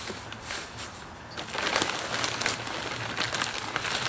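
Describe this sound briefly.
Handfuls of dry wood-shaving bedding rustling as they are scooped from a crinkly plastic bag and dropped into a plastic tote onto a layer of pellets, with a few louder rustles and small clicks.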